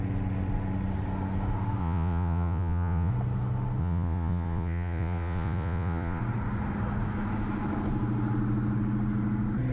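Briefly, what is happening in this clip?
Porsche Cayman's engine droning inside the cabin while cruising, over steady road noise.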